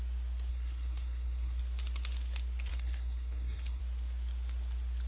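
Paper fry bag crinkling and clicking in short clusters as it is handled and tipped up to the mouth, with a soft thud about three and a half seconds in, over a steady low electrical hum.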